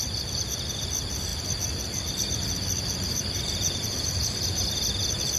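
Insects trilling steadily in several high, finely pulsing tones, over a low steady rumble.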